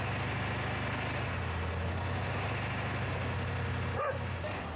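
Flatbed tow truck's engine running at a steady idle with a constant low hum while it powers the tilted bed to load a pickup. The hum briefly drops out a little over three and a half seconds in, with a short squeak.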